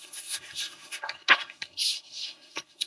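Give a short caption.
Pen scratching and paper rubbing close to the microphone in short strokes.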